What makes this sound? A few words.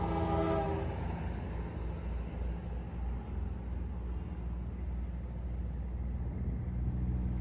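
truck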